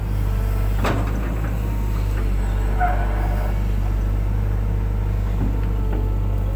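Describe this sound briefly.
Hydraulic excavator's diesel engine running steadily under load as the bucket digs mud out of a ditch.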